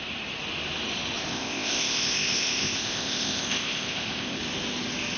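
Large intercity coach's diesel engine running as the bus pulls slowly away across the yard, a steady drone. A hiss joins in about one and a half seconds in and carries on over it.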